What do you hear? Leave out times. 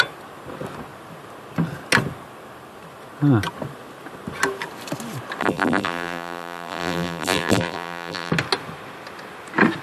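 Irregular clicks and knocks of a screwdriver prying and scraping at the stubborn retaining clip of a brake light switch on the brake pedal bracket, under the dash of a 1998 Chevy S10; the clip does not come out.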